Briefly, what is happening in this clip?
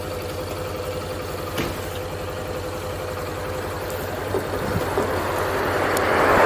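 Small motorcycle engine pulling away with rising revs.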